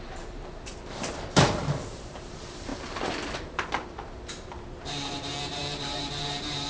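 Hard plastic pistol case and foam insert being handled: scattered clicks and knocks, the loudest a sharp knock about one and a half seconds in. About four and a half seconds in, a steady hum with several held tones and a fast regular ticking starts and keeps going.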